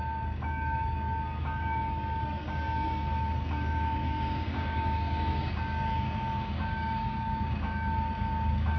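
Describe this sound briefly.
An EMD GR12 diesel locomotive approaching from the distance: its low engine rumble builds steadily.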